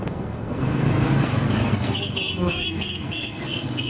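A motor vehicle engine running close by on a street, with a rapid series of high warbling chirps starting about halfway through.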